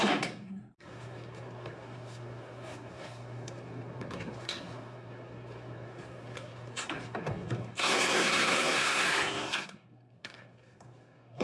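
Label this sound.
impact wrench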